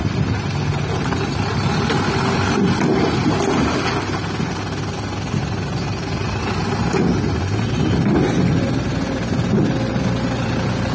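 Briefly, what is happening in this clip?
A small dump truck's engine running steadily while its tipped bed is emptied and lowered.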